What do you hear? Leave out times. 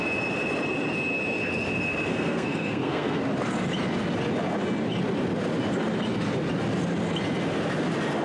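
Empty intermodal well cars of a long freight train rolling past at close range, their steel wheels rumbling and clattering steadily on the rails.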